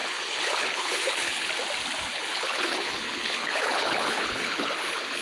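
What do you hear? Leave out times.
Shallow river flowing over stones.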